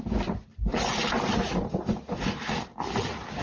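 Stiff cardboard pages of a children's board book being handled and turned, in several short rustles and rubs.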